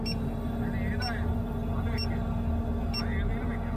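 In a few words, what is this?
warning beeper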